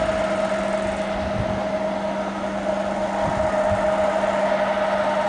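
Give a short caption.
Steady hum with a constant whine from a train drawing away into the distance.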